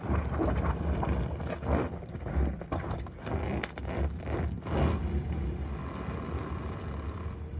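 Wind buffeting the microphone, with irregular crackling and knocking as the tyres of a Rivian R1T electric pickup crunch over rocks and loose gravel while it crawls up a steep trail.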